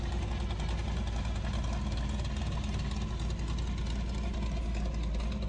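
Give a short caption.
402 big-block V8 of a 1928 Ford Model A hot rod idling steadily through its side-exit headers, a deep, even rumble.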